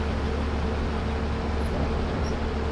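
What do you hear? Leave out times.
Bus under way: a steady low engine hum with road and tyre noise.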